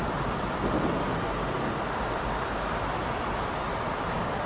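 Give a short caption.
Steady heavy rain in a city storm.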